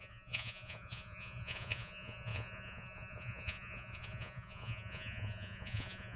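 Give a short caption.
Egg batter frying in a cast-iron paniyaram pan over a wood fire: steady sizzling with scattered sharp pops and crackles, over a steady low hum.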